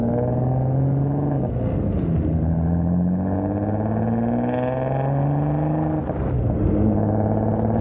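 Single-turbo Audi B5 S4's 2.7-litre V6 accelerating through the gears, its note rising steadily in pitch and dropping at upshifts about one and a half seconds in and again about six seconds in.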